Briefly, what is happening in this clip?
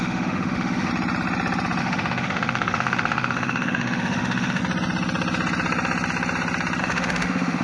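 Single-cylinder diesel engine of a two-wheel hand tractor plowing a flooded rice paddy, running steadily with a knocking chug. Its pitch shifts slightly a couple of times.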